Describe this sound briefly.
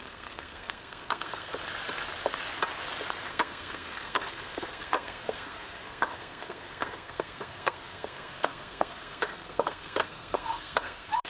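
Curry paste frying in a metal wok over a wood fire, a metal spoon scraping and clicking against the pan.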